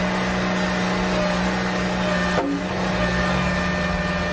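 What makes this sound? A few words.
machine hum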